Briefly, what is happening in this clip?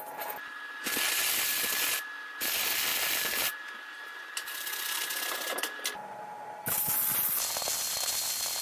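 Stick (arc) welder laying short tack welds on steel.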